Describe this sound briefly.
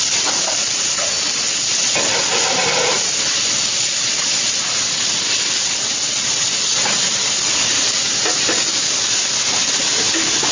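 Pork pieces frying in a pan on a gas range.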